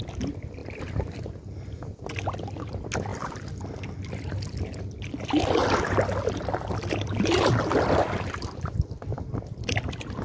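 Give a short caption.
Kayak paddle strokes from an inflatable kayak.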